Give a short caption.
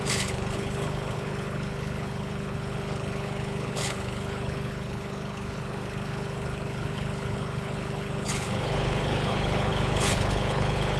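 Petrol rotary lawn mower engine running steadily.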